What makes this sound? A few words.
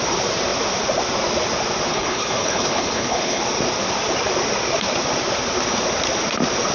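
stream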